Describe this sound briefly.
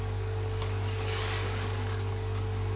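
A steady low hum with a faint thin high-pitched tone above it and a background hiss, unchanging in level.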